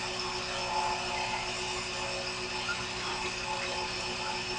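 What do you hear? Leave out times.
Mini metal lathe running steadily with a constant motor whine while the cutter turns a bronze workpiece.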